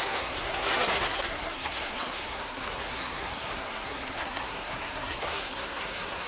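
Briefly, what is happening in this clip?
River water washing and splashing, stirred up by a passing container ship's bow wave and wake.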